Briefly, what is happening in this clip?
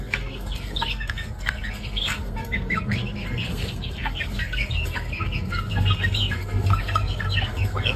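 A flock of young mixed-breed pullets peeping and chirping without a break, many short high calls overlapping, over a low steady hum.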